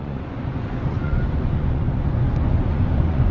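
Low rumble of a boat's engine under way, mixed with wind buffeting the microphone, growing steadily louder.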